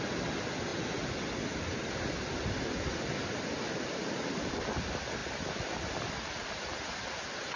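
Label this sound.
noise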